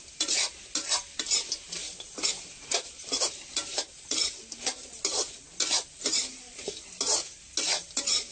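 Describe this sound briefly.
Crab pieces frying in masala and oil in an iron kadhai, sizzling.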